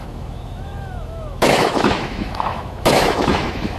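Two 9mm pistol shots from a Glock 19, about a second and a half apart, each a sharp crack followed by a decaying echo; the second one's echo lasts longer.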